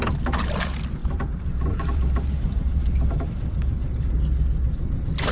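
Boat engine idling with a steady low hum, with a few light knocks early on and a sudden rush of noise near the end.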